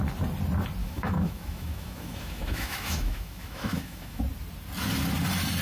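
Small knocks and clicks as a homemade wooden drawing device with string wound on it is handled and set on paper, then about a second of rushing scrape near the end as the string is pulled and the device runs across the paper.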